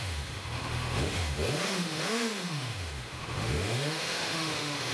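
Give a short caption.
A 2016 Kawasaki Z1000's inline-four engine is heard through dual Lextek SP8C carbon silencers, blipped several times in quick succession, each rev rising and falling back.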